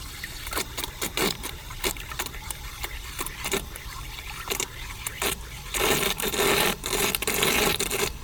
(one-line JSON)
{"title": "wasserorchester, wassereimer befüllen", "description": "befüllen eines Wassereimers für das H2Orchester\nweitere Informationen unter", "latitude": "52.43", "longitude": "10.80", "altitude": "62", "timezone": "GMT+1"}